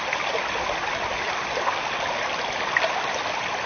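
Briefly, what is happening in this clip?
Shallow stream running over a bed of rounded stones: a steady rush of flowing water.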